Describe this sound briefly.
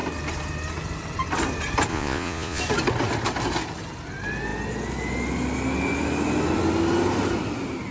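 Natural-gas Mack automated side-loader garbage truck working a curbside pickup.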